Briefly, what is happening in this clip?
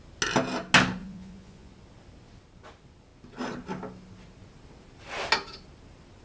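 Metal tools and parts knocking and clinking as they are handled and set down on an aluminium frame.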